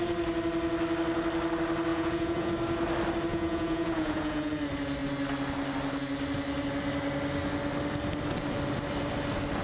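Twin electric motors and propellers of a Multiplex Twinstar II model plane running in flight, heard from an onboard camera along with wind rush. Their steady drone steps down in pitch just after the start and again about halfway through, over a thin steady high whine.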